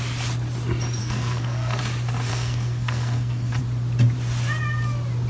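A domestic cat gives a short meow about four and a half seconds in, over a steady low hum in the room.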